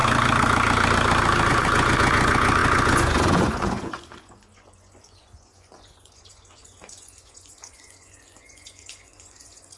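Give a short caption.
Thornycroft TK-50 marine diesel engine idling steadily.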